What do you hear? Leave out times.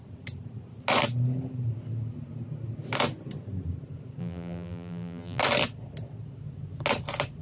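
Australian $1 coins clinking against each other as they are handled.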